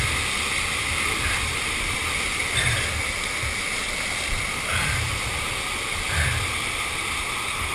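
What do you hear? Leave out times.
Whitewater rushing and churning in a river hole, picked up by a helmet-mounted camera.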